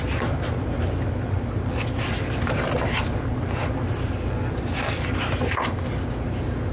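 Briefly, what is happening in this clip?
Printed photo cards and paper inserts being handled and flipped through, in scattered short rustles, slides and light taps.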